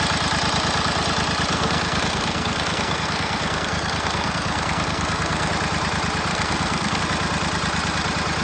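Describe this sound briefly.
The 1995 John Deere 345 lawn tractor's Kawasaki FD590V liquid-cooled OHV V-twin engine runs steadily at an even speed, close to the open engine bay.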